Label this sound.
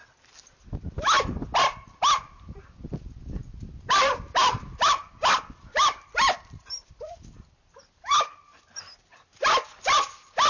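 dog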